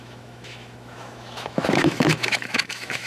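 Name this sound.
handling noise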